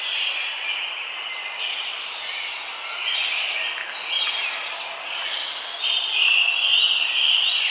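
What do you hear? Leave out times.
Many birds chirping and singing at once in a dense, unbroken chorus of short overlapping calls, over a steady background hiss.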